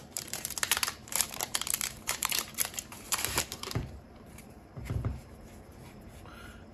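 Foil Yu-Gi-Oh Phantom Rage booster pack wrapper crinkling and tearing open by hand for about four and a half seconds, followed by two soft thumps and then quiet handling.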